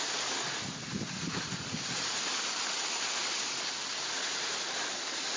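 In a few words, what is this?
skis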